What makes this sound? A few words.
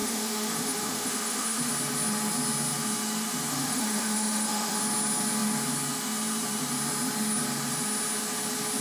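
CNC router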